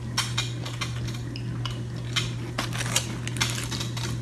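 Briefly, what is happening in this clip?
Chargrilled oyster shells being handled on a foil-lined platter: scattered light clicks of shell against shell and plate, with foil rustling, over a steady low hum.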